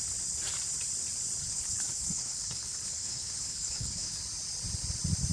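Steady high-pitched drone of insects, with a few low rumbles from about three and a half seconds in.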